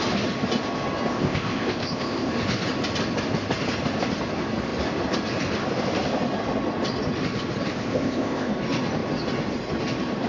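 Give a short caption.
Intermodal freight train cars loaded with truck trailers rolling past close by: a steady rumble with the repeated clickety-clack of wheels over the rail, and a faint steady whine running under it.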